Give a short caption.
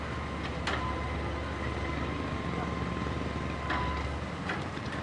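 Hitachi hydraulic excavator's diesel engine running steadily while it demolishes shacks, with a steady whine over the engine and a few sharp knocks of breaking debris.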